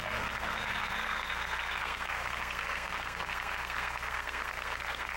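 Studio audience applauding, a dense patter of clapping. About a second in, a thin high whistle-like tone sounds over it for a second or so.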